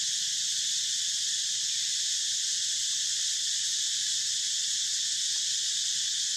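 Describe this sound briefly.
Loud, steady chorus of insects buzzing without a break.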